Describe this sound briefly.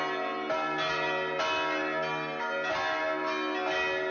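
Plenum of the church's five swinging bronze bells (volée rétrograde), heard close up inside the belfry.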